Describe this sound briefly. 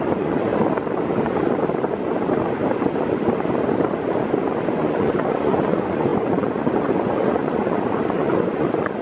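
Mondial Turbo Silêncio 40 cm 140 W fan running on its lowest speed.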